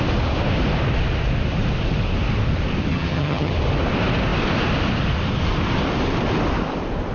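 Small surf breaking and washing up a sandy beach, the hiss of the wash swelling about halfway through. Wind buffets the microphone with a low rumble.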